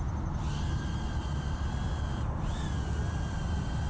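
RH807H mini ducted-fan quadcopter's motors spinning up for a one-key auto takeoff. A high steady whine comes in about half a second in, breaks off briefly past halfway and comes back bending up in pitch, over a steady low rumble.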